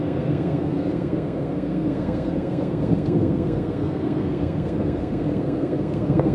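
Steady low rumble of a car driving on a paved road, heard from inside the cabin.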